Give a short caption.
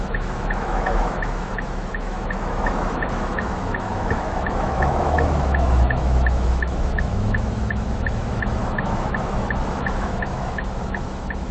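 A turn-signal indicator clicking at an even, quick rate in a truck cabin, over the steady low hum of the engine and road noise as the truck slows to a stop.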